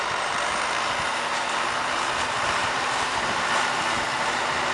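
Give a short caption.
John Deere farm tractor's diesel engine running under load as it pulls a disc implement through the field, with a whine that slides up and down in pitch.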